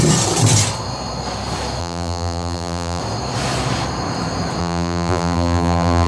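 A sharp metallic clink of tongs against a steel bowl, then a brief scrape and rustle as the bowl and paper are handled. Crickets chirp steadily behind it, and a low rumble slowly builds toward the end.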